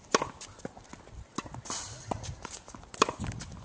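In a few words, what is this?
tennis ball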